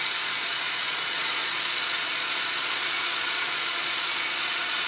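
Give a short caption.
Milling-machine spindle running steadily as its cutter machines the pump bore of a 6L80/90 transmission pump, a steady high-pitched cutting noise.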